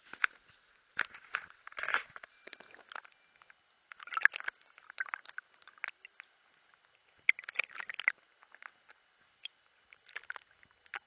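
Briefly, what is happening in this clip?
River water sloshing and gurgling against an action camera held at and under the surface, heard in irregular bursts with knocks and handling noise on the camera body between quiet gaps.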